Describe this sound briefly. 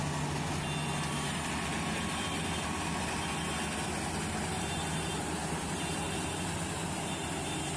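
GAM tracked rice combine harvester running steadily as it moves through the crop, its engine and machinery giving a continuous, even sound.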